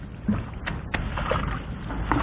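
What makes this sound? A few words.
digging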